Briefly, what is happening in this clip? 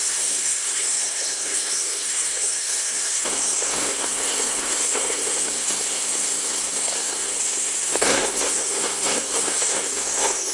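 Electric angle grinder with a cut-off disc cutting through a rusty steel car wheel rim: a steady, harsh grinding with a high whine that drops in pitch at times. The sound shifts abruptly several times.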